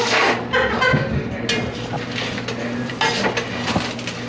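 Wooden spoon stirring a sticky mix of Rice Krispies cereal and melted marshmallow in a pot, with irregular scrapes and knocks of the spoon against the pan.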